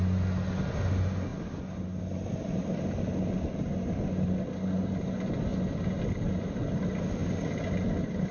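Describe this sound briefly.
Kubota DC-70 Plus rice combine harvesters running while harvesting, a steady, loud engine-and-machinery drone with a low hum.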